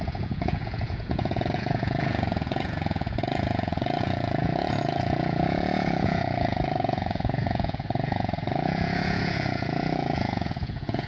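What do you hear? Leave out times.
Small motorcycle engine running as the bike is ridden up and stopped.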